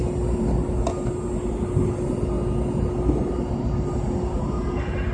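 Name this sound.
machinery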